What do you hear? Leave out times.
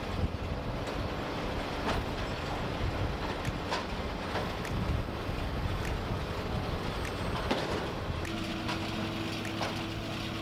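John Deere tractor pulling a round baler: the engine runs at a steady drone while the baler works.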